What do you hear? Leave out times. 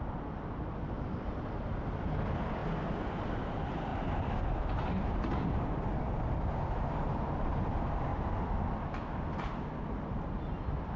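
City street traffic heard from a moving bicycle, with wind rumbling over the microphone.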